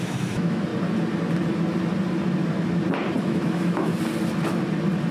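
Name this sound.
mechanical hum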